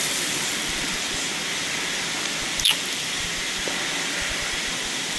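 Steady hiss of room tone, broken once by a short, sharp click about two and a half seconds in.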